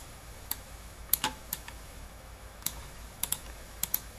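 Computer mouse clicking: about ten sharp, scattered clicks, several in quick pairs.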